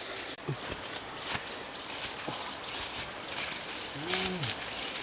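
Steady high-pitched insect drone, with footsteps and rustling of dry cornstalks and leaves underfoot. A brief low hum rises and falls about four seconds in.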